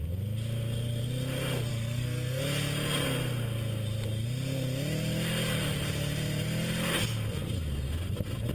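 Subaru WRX's turbocharged flat-four engine revving up and down as the car is driven hard on snow. The revs climb at the start, rise and fall, drop sharply about seven seconds in, then climb again near the end.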